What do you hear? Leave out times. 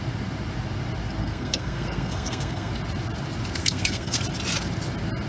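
Car engine idling steadily, heard from inside the cabin.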